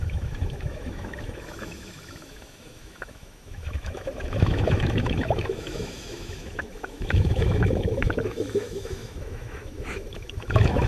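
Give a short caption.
Scuba diver breathing through a regulator underwater.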